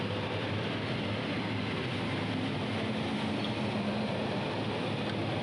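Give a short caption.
Steady road traffic noise.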